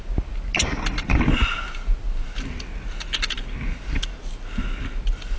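Sharp knocks and scrapes from a hand-held camera being bumped as its holder pushes through conifer branches, two loud ones about a second in, followed by rustling of branches and scattered small clicks and steps on rock.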